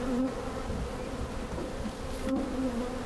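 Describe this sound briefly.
Honeybees buzzing in a steady hum from an open hive of a colony that has been made queenless.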